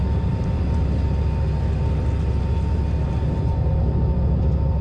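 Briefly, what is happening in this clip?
Party boat's engine running in a steady low drone at slow docking speed.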